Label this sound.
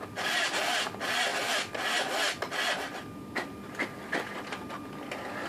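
electric motor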